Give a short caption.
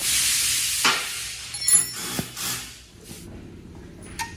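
Engine oil pouring from the car's open drain hole into a plastic tub.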